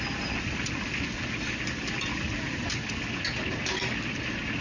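Street-food cooking: metal utensils clinking sharply against a pan several times over a steady low rumble of frying and stall background.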